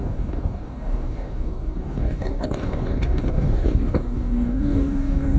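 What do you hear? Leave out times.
Corvette V8 engine and road noise heard from inside the cabin while cruising at highway speed.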